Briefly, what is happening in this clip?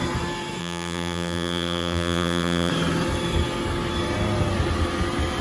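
iRobot Roomba 960 robot vacuum running on a hardwood floor.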